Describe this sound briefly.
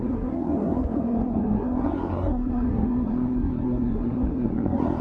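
Yamaha Ténéré 700's 689 cc CP2 parallel-twin engine, heard through an aftermarket Dominator GP1 exhaust while riding.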